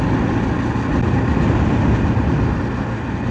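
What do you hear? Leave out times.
Bajaj Dominar 400's single-cylinder engine running as the motorcycle is ridden on an open road, with road and wind noise.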